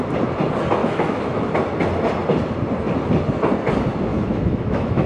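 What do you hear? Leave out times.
Freight train's container wagons rolling past on the rails as the train pulls out, their wheels making a dense, continuous clatter.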